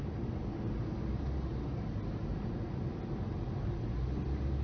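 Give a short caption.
Steady low rumble of traffic, first from a moving road vehicle.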